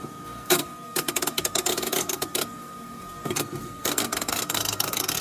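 Refrigerator defrost timer ratcheting as its advance screw is turned by hand with a screwdriver, to step the timer toward its defrost cycle: one click about half a second in, then two runs of rapid clicking.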